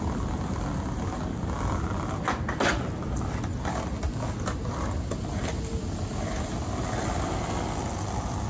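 Skateboard clacking on pavement: two sharp clacks about two seconds in, the second much louder, then light clicking of the wheels rolling over the path, over a steady low rumble of wind.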